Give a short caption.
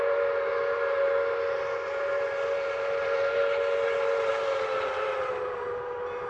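Pere Marquette 1225, a 2-8-4 Berkshire steam locomotive, blowing its steam whistle.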